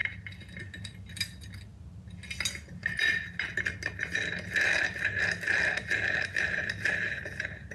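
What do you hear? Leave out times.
Small metal fittings clinking and scraping against a tempered glass pot lid as its handle is fitted by hand: scattered sharp clicks and taps, with two longer stretches of rattling and scraping, the glass giving a faint ring.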